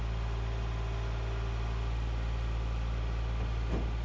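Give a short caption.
Kubota L3901 compact tractor's three-cylinder diesel engine running steadily at a constant speed while its loader handles the totes.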